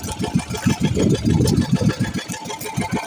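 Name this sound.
boat engine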